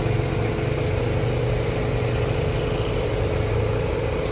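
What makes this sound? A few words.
truck engine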